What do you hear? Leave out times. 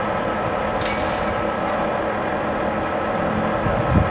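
Heavy diesel truck engine idling steadily.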